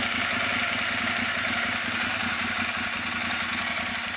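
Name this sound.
motorcycle engine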